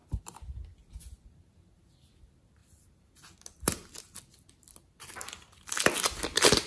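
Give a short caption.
Hands stretching and pulling apart a lump of soft clay, with scattered sticky tearing and crinkling sounds that come in short bursts.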